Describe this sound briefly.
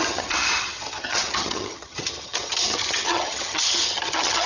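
Hard plastic side panel of a coffee machine being handled and fitted onto the machine's plastic frame: a run of irregular clacks, knocks and scrapes as the panel's clips are worked into place.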